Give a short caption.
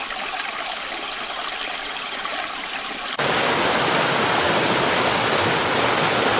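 Forest ambience of insect and bird chirps.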